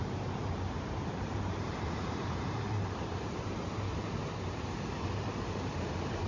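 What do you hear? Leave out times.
Ocean surf breaking and washing up a sandy beach, a steady hiss of water with a low rumble underneath.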